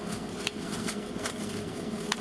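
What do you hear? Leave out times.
Arrow PT50 pneumatic staple gun firing staples through foil insulation.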